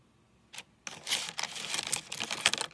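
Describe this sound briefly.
Hands rummaging among plastic diamond-painting tools and packaging in a cardboard box: a click.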